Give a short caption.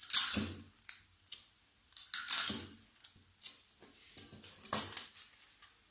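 Sheets of paper pattern pieces rustling and crackling as hands smooth, press and tape them flat on the table.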